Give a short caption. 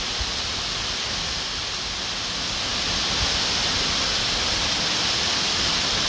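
Steady rushing hiss of a waterfall's falling water.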